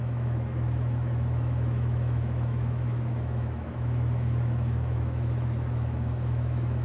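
Vintage Edison box fan running on high speed: a steady low motor hum under the rush of air from the blades, dipping briefly about halfway through.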